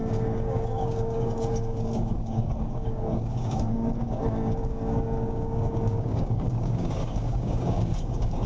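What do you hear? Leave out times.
Honda Civic rally car's engine held at high revs, heard from inside the cabin at speed on a gravel stage.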